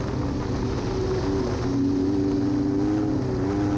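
Holden Commodore 3.8-litre V6 (Buick V6) of a wingless sprint car, running on methanol at race speed through a 3-into-2 exhaust, a system the owner says sounds bad, heard onboard. A loud, steady engine note that dips briefly about one and a half seconds in and edges up near the end.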